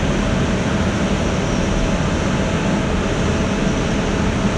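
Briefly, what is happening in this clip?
Airbus A350-900 jet airliner running at idle.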